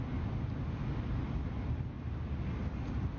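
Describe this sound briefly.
Cabin noise inside an N700S Shinkansen train running at high speed: a steady low rumble with a few faint clicks.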